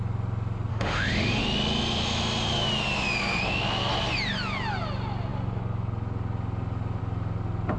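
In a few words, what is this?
miter saw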